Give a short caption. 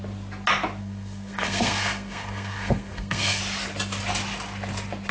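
Hands kneading a stiff flour-and-ghee dough: faint rubbing and a few soft knocks, over a steady low hum.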